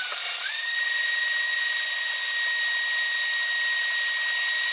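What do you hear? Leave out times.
EFCO TD-03 portable lathe running while it machines the safety valve's seat: a steady high whine over an even hiss.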